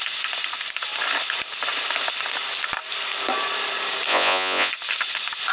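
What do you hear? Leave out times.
Vegetables and saltfish sizzling in a stainless steel frying pan, with the clicks and scrapes of a fork stirring against the pan.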